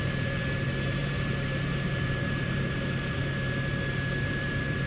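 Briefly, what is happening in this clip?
Helicopter in flight, heard from inside the cabin: a steady drone from the rotor and engine, with a steady high-pitched whine over it.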